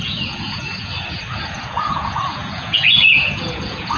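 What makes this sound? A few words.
birds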